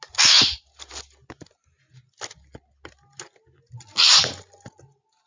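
Caged Javan myna giving two short, harsh hissing calls about four seconds apart, with light clicks and taps in the cage between them.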